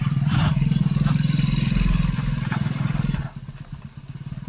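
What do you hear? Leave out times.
Motor scooter engine running under throttle while ridden over a rough dirt track.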